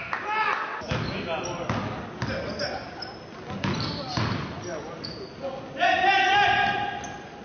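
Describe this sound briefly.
Basketball game on a hardwood gym floor: the ball bouncing, short sneaker squeaks, and players shouting, echoing in the large hall.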